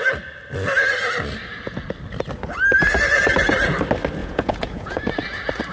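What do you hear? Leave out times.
A horse whinnying several times.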